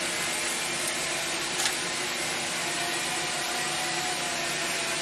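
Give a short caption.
Steady whirring hum and hiss of a background fan or motor, with a few faint metal clicks as a screwdriver works the ground screw inside the pressure switch.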